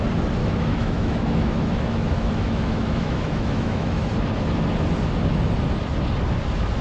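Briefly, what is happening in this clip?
A John Deere 9660 STS combine running steadily as it harvests corn: a loud, even rushing drone with a faint engine hum under it that grows clearer as the machine passes close by. Wind rumbles on the microphone throughout.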